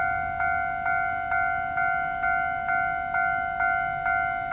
Changlin Rd., Douliu City - Next to the railway crossing
Next to the railway crossing, The train passes by, Traffic sound
Zoom H2n MS+XY